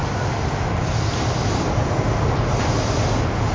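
A Keihin-Tohoku Line electric train stands at the platform, humming and hissing steadily, while its doors slide shut ahead of departure.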